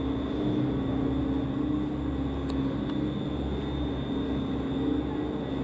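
Gondola lift station machinery running: a steady mechanical hum with a low drone and a constant mid-pitched tone while cabins circle slowly around the overhead bullwheel.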